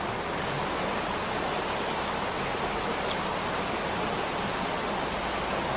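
Fast-flowing river rushing over stones: a steady, unbroken water noise. A single faint click sounds about three seconds in.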